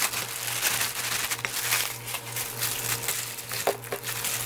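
Disposable plastic glove and bag crinkling as a gloved hand works thin, still partly frozen slices of pork belly into a thick gochujang marinade in a glass bowl: a run of quick, irregular rustles and wet crunches.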